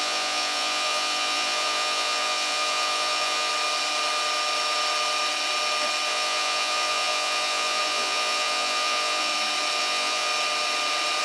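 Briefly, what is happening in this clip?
Milling machine spindle running while an end mill cuts a step along the side of a small soft casting: a steady whine made of several held tones over a hiss.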